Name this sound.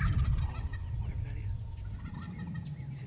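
turkey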